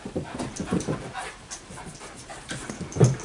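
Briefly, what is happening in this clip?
Two puppies play-fighting: breathing hard, scuffling and giving short low grunts in spurts.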